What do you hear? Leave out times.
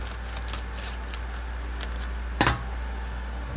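A clear plastic bag being handled, giving scattered faint crinkles and clicks.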